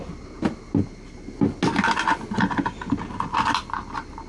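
Small plastic clicks and scrapes as a LiPo battery and its wires are handled and pushed into an airsoft electric gun's battery space. A few separate clicks come first, then a busier run of small knocks and scraping.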